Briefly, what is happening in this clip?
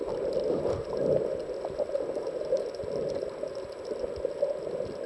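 Muffled underwater sound picked up by a submerged camera.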